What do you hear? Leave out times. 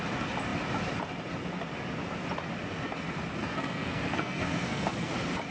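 Passenger coaches of a steam-hauled train rolling slowly past at close range, their wheels clicking over the rail joints in a steady clickety-clack.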